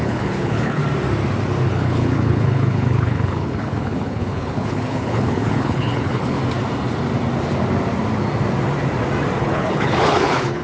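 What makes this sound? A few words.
vehicle engine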